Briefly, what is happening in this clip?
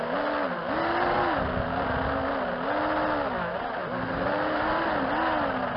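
Brushless motors and 5-inch propellers of an FPV racing quadcopter (2206 2200 kV motors), heard from the onboard camera: a buzzing whine whose pitch rises and falls constantly with the throttle.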